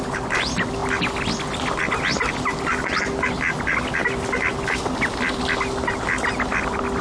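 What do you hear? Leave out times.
Mallards quacking in bouts of rapid short calls.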